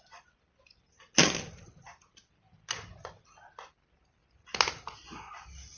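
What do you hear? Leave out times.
Screwdriver and screws clicking and clinking against the metal housing of an air-horn compressor motor while its cover screws are undone. There are a few scattered sharp metallic knocks.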